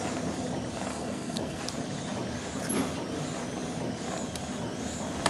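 Steady hiss of running operating-room equipment, with a faint wavering high whistle and a few small clicks.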